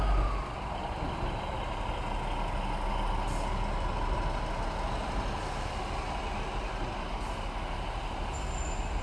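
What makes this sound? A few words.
diesel railcar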